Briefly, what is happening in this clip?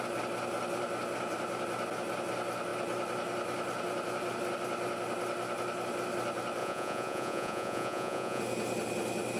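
CNC gear-cutting machine running, its cutter head milling teeth into a large bevel gear: a steady mechanical drone made of several held tones.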